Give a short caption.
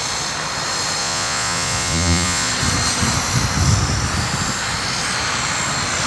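Align T-REX 250 electric RC helicopter in flight: a steady high whine from its motor and spinning rotors.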